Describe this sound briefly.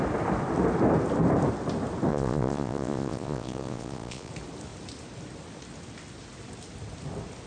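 Thunder from a lightning strike about 750 m away.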